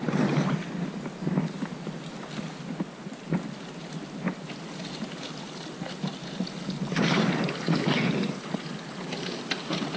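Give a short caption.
Water sloshing and splashing as a large rusted metal road sign is dragged out of the river to the bank, with scattered knocks and scrapes.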